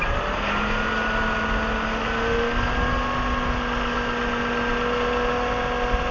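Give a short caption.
Heavy diesel earthmoving machine running, a dense low rumble under a steady pitched whine.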